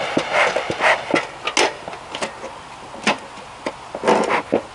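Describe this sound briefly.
Pine-needle fuel crackling and popping as it catches fire in a stainless-steel bee smoker.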